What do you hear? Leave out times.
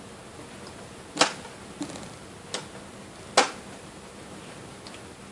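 Irregular small clicks and taps of a hook tool and stretched rubber bands against the plastic pegs of a Wonder Loom as bands are lifted and looped, coming in uneven clusters with short pauses over a faint hiss.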